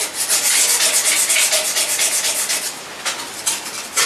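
Quick back-and-forth hand-sanding strokes of abrasive on hardened W2 steel, working the oxides out of a knife's handle-scale slot after tempering. The strokes pause briefly about two-thirds of the way through, then start again.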